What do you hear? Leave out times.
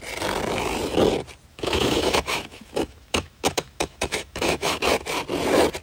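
Drawing on paper: a dark drawing stick scraping across the sheet in short, irregular strokes with brief pauses between them.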